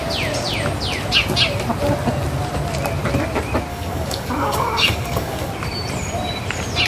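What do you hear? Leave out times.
Backyard hens clucking and calling as they feed and chase each other over scraps.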